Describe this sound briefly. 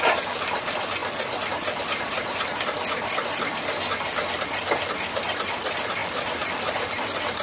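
A running 1906 Western Clock Company pin-lever alarm clock movement ticking rapidly and steadily. A few short knocks.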